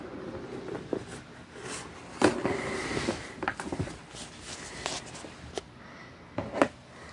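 Kitten playing with a plastic ball-track cat toy with a cardboard scratch pad: faint scattered clicks and knocks, with a short scratchy rustle about two seconds in.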